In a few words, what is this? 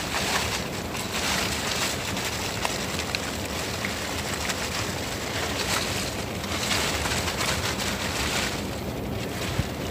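digging by hand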